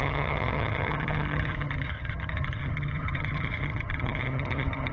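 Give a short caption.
Porsche 996 GT3's 3.6-litre flat-six at high revs under hard acceleration on a racetrack, rising in pitch several times as it pulls through the gears, with wind and road noise, heard from inside the cabin.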